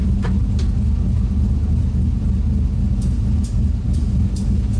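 Turbocharged 4.8 V8 truck engine running steadily at light throttle in third gear, heard from inside the cab, its rear tires turning the dyno rollers ahead of a power pull. A few light clicks come through at irregular moments.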